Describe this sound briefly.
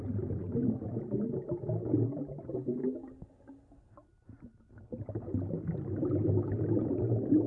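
A scuba diver's exhaled air bubbling out of the regulator exhaust, heard underwater as a rumbling gurgle.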